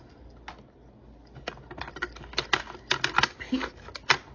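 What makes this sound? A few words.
lip balm tubes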